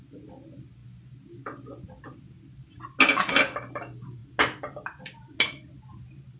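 A steel slotted skimmer scrapes and knocks against a kadai and a plate as fried onions are lifted out of hot oil. There are a few sharp scrapes and taps, the longest about three seconds in, over a steady low hum.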